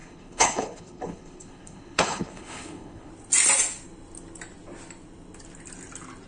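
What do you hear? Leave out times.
Kitchen utensils clinking and scraping against a metal strainer as ginger and onion paste is knocked out of a mixer jar and pressed with a spoon to squeeze out its juice.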